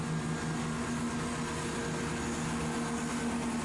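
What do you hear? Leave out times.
CrossCountry Class 170 Turbostar diesel multiple unit running close past, its underfloor diesel engines droning at a steady pitch with a few even tones.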